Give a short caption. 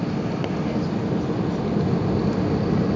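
Airbus A380 cabin noise on the approach: a steady low rush of engines and airflow heard from a seat over the wing.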